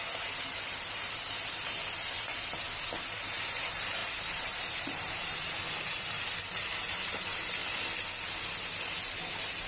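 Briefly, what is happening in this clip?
Whole small fish rubbed with turmeric and salt frying in hot oil in a kadai.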